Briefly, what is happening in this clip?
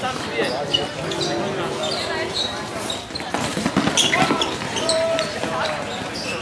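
Floorball play: sharp clicks and knocks of plastic sticks and the plastic ball striking each other and the court surface, scattered irregularly, with players' short shouts in between.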